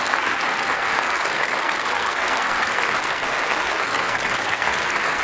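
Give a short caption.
Concert audience applauding steadily, a dense, even clapping that holds at the same level throughout.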